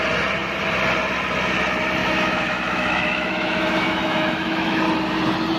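Massey Ferguson 385 tractor's four-cylinder diesel engine running steadily, with a steady tone riding over the engine note.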